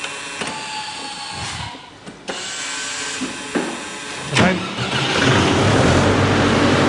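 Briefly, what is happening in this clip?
A few clicks and knocks.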